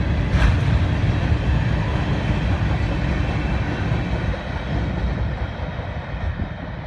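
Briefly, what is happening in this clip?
Freight train of covered hopper cars rolling past: a steady rumble and clatter of wheels on rail.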